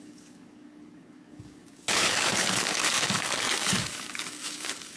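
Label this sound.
kitchen sounds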